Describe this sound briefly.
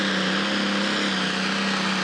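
John Deere pro stock pulling tractor's turbocharged diesel engine running hard at high revs under full load while dragging the pulling sled.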